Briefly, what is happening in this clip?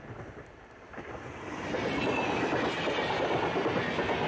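SBB passenger train of single-deck EW IV coaches hauled by a red Re 460 electric locomotive passing close by.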